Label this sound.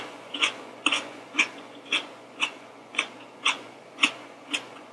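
chewing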